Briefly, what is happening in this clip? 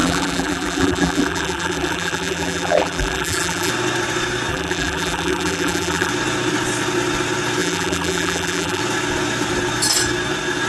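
High-powered countertop blender pureeing potato, onion and garlic for draniki batter. The motor runs low, with a couple of knocks.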